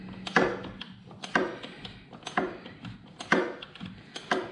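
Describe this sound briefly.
Hand tools and metal parts being handled on a motorcycle: scattered sharp clicks and knocks.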